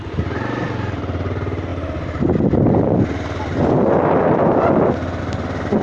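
Motorcycle engine running steadily while riding, overtaken from about two and a half seconds in by loud gusts of wind buffeting the microphone that come and go.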